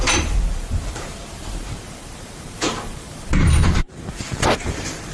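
Wooden room door being shut with a heavy thud a little before three and a half seconds in, then short clicks of its lever handle and latch.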